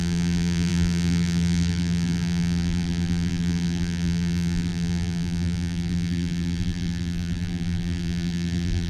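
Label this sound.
diesel train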